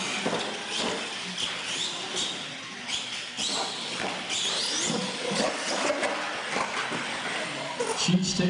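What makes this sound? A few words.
RC truck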